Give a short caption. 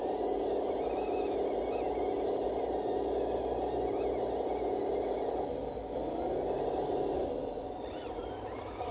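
Electric drive motor and gearbox of a 1/12 scale RC CROSS KrAZ-260 6x6 model truck whirring as it wades through deep muddy water, the whine shifting up and down in pitch several times as the throttle changes.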